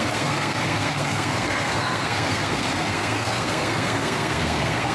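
Heavy rain pouring onto a wet concrete yard, a steady dense hiss of drops, with a low hum coming and going underneath.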